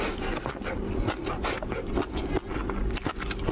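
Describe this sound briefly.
Close-miked chewing of a mouthful of fish roe (green tobiko and black roe): a dense, irregular run of small crackling pops and wet mouth clicks.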